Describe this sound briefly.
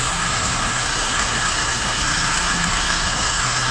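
Safari vehicle's engine idling steadily, an even hum with no change.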